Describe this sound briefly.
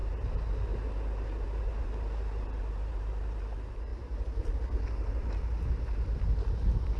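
Wind buffeting the microphone with a steady low rumble.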